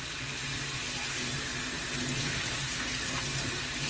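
Single-handle faucet running steadily into a sink.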